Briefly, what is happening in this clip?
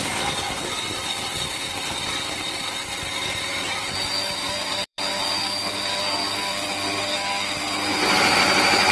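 Electric mixer grinder grinding whole spice seeds in its steel jar.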